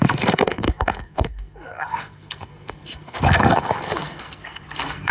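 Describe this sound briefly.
Knocks, scrapes and rustles of a phone being handled and repositioned right at the microphone, over a low steady hum.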